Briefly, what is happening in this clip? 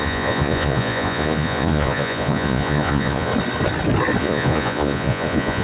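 A Sikk Ped motorized bicycle's small gas engine, a clone of a Honda 70, running steadily while the bike rides along the road, with road and air noise mixed in.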